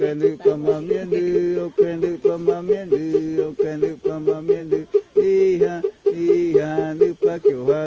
Brillo Nuevo, Pevas, Loreto, Peru: Bora fishing good spell
A Bora good spell during fishing with barbasco poison: Bora singing, turtle shell percussion, and pan flute